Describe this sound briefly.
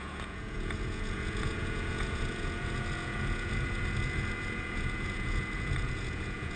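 Motorcycle engine running at a steady road speed, heard on board with wind rushing over the microphone.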